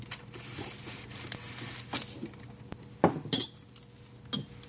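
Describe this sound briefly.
Manual label applicator in use on tapered glass candle jars: irregular sharp clicks and glass clinks as jars and metal rollers knock together.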